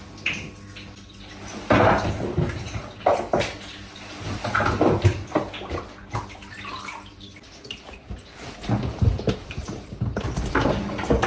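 Kitchen handling sounds: water splashing and sloshing, with scattered knocks and rustles as plastic food tubs and chicken pieces are handled. One sharp knock about one and a half seconds in is the loudest.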